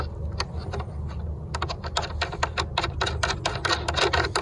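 Quick small clicks and clinks of a washer and nut being handled and started by hand onto the mirror's top mounting stud. The clicks are sparse at first and come thick and fast from about two seconds in.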